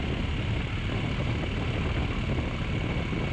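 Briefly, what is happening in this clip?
BMW GS motorcycle being ridden on a dirt road: the engine runs steadily under an even rush of tyre-on-gravel and wind noise, heard from a camera mounted by the front left blinker.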